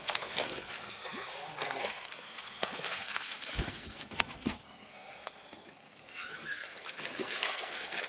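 Water splashing and sloshing against shoreline rocks, with scattered small clicks and a heavier thump about four and a half seconds in.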